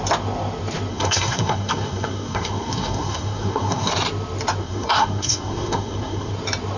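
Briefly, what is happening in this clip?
Metal fork and knife clicking and scraping against a cooked beef marrow bone and wooden board as the meat is pulled off, in irregular light taps with a few louder clacks.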